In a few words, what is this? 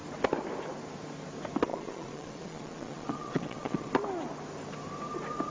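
tennis rally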